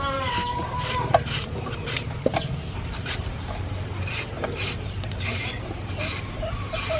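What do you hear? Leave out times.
Peeled mango being shredded on a hand-held shredder into a steel bowl.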